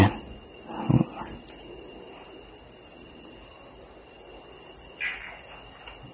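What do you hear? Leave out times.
Steady high-pitched chorus of night insects, crickets, trilling without a break.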